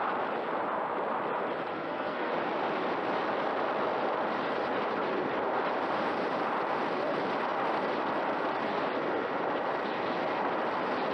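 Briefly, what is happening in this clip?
Airflow over the onboard camera of a Mini Talon RC plane in flight: a loud, steady wind rush that swells and eases gently, with a faint steady tone from its electric motor and propeller underneath.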